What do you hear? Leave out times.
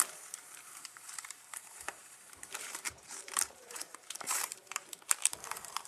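Thin plastic protective film crinkling in irregular crackles as it is peeled off a graphics card's shroud and handled, with bubble wrap rustling under the hands.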